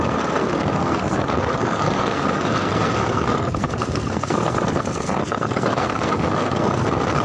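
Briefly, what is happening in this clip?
Motorcycle engine running while riding at a steady pace, with heavy wind noise on the handlebar-mounted microphone and a steady whine throughout.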